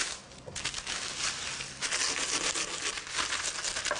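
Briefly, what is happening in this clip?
Tortilla chips in a zip-top plastic bag being pounded with a bottle on a wooden cutting board, crushed toward fine, dust-like crumbs.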